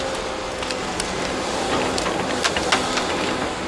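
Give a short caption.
Cat 330 excavator running steadily with a low, even engine hum, with scattered sharp snaps over it.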